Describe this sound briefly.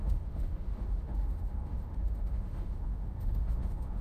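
Wind and road noise through the open window of a moving car.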